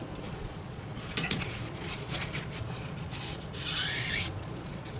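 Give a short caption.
Folded paper towel rubbed and dabbed on a bare wooden guitar body, wiping potassium permanganate stain over a filled repair.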